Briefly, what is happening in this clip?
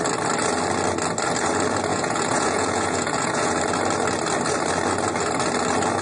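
The carbureted V8 engines of an offshore powerboat running on the trailer through open through-transom exhausts, idling with a lumpy, pulsing beat while hose water cools them.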